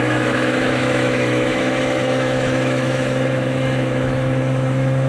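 Suzuki outboard motor running at a steady speed as it drives a passenger boat across the water: a loud, even drone that holds one pitch.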